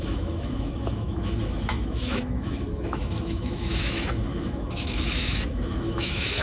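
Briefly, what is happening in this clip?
Wooden knife tool scraping the wet clay at the foot of a small pot on a spinning electric potter's wheel, in several short scraping strokes, while the clay is cleaned up and compressed. Under it the wheel's steady low hum.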